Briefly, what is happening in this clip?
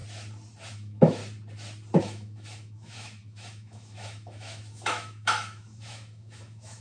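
Long-handled floor-cleaning tool worked over a wooden floor: light scuffs and strokes with a scatter of sharp knocks and clacks.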